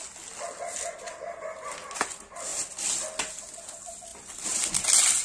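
Plastic bags of cracked corn and wheat rustling and crinkling as they are handled, loudest near the end, with two light clicks. Behind it, a bird gives a long, even call of about three seconds.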